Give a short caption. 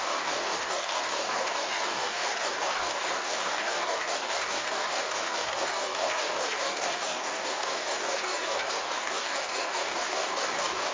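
Flywheel chaff cutter (toka machine) running and chopping green fodder stalks: a steady, fast, even clatter of the blades cutting.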